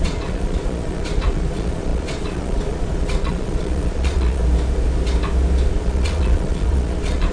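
Clock ticking in a quiet room, with sharp ticks about once a second over a low, steady room hum.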